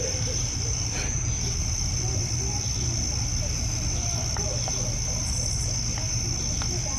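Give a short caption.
Crickets chirring in a steady, high-pitched night chorus, over a constant low rumble on the microphone.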